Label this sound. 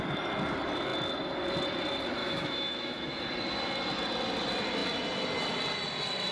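engine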